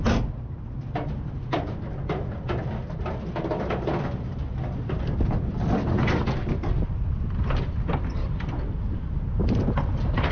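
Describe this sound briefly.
Bicycle rattling and clicking over bumps in the road, many sharp clicks at irregular intervals, over a steady low rush of wind on the bike-mounted GoPro's microphone.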